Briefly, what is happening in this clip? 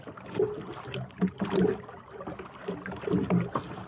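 Water slapping and knocking against the hull of a small outrigger boat on a choppy sea.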